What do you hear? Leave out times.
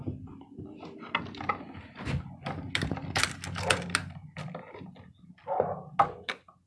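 Close handling of a plastic dimmer switch and its wiring: a run of small irregular clicks, taps and scrapes as a wire is fitted to its screw terminal and the switch is turned in the hands.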